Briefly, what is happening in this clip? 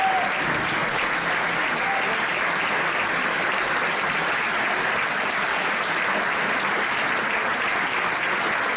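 Audience in a concert hall applauding steadily after an orchestral performance.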